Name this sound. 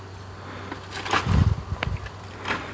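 voice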